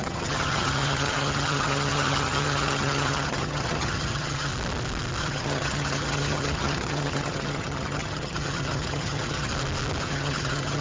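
Yuneec Q500+ quadcopter's electric motors and propellers running steadily and loudly while hovering, heard close up as a rushing noise over a low hum that shifts slightly in pitch now and then.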